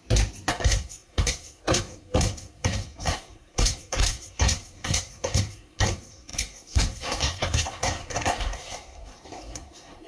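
A run of sharp knocks and clicks from kitchen work at the counter and stove, about two to three a second and a little uneven; they thin out and grow faint about seven and a half seconds in.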